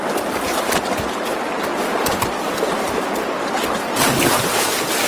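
Creek water rushing steadily, broken by several short splashes from a black bear cub lunging at salmon, the loudest about four seconds in.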